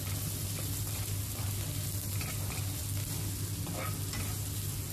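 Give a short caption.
Diced ham and mixed vegetables frying in butter in a nonstick pan, with a steady sizzle while a plastic slotted spatula stirs and scrapes them, tapping the pan now and then.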